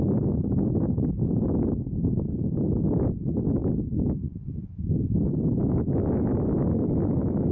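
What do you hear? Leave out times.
Wind buffeting the camera microphone: a loud, gusty low rumble that eases off briefly a few times.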